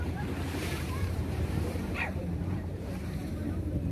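Waves washing against a stone seawall, with wind on the microphone and a steady low hum underneath. A short high call, like a bird's, cuts through about halfway.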